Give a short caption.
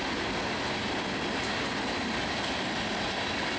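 Coal train's open-top hopper cars rolling past at a steady speed, their steel wheels on the rail making a loud, even noise.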